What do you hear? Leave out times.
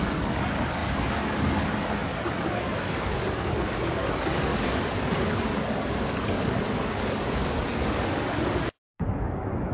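Fast-flowing floodwater rushing through a street, a loud steady noise of churning water.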